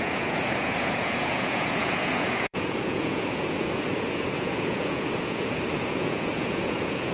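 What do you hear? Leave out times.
Fast, turbulent floodwater rushing over a concrete weir and through its openings: a steady, loud rush of white water.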